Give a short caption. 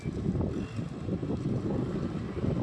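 Tata Hitachi TL340 wheel loader's diesel engine working under load as the machine drives up with a full bucket of gravel and lifts it high. The sound is a rough, uneven low rumble that rises and falls.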